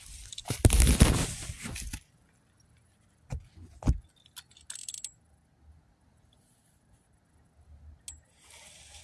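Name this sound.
rustling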